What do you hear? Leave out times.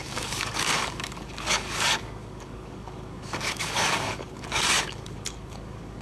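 Eating sounds.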